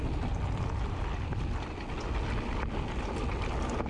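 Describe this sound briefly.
Wind buffeting the microphone and mountain-bike tyres rolling fast over a gravel and dirt trail, with frequent knocks and rattles as the bike hits bumps.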